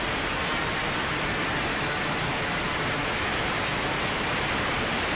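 A steady, loud rushing hiss with no distinct tones or knocks in it.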